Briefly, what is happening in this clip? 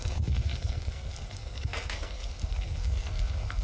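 Lumpiang shanghai (pork spring rolls) sizzling and crackling as they deep-fry in hot oil.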